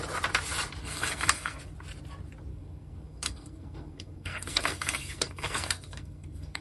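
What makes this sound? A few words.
paper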